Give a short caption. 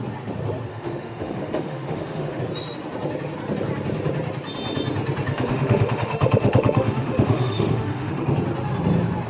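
Busy street noise.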